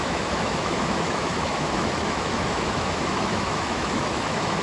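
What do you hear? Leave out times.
Shallow rocky stream running over stones and small cascades: a steady, even rush of water.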